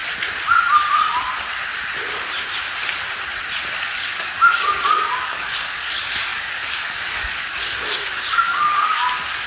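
Light rain falling steadily, with drips pattering. Three times, about four seconds apart, a bird calls a short phrase of a few notes that step down in pitch.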